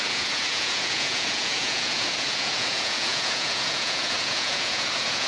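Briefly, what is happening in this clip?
Small waterfall pouring over rock into a pool: a steady, even rush of falling water.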